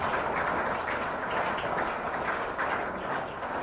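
Audience applauding: dense, even clapping that thins out near the end.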